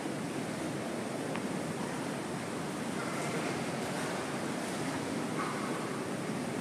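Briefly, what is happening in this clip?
Steady rushing of churning water from a hot tub's running jets.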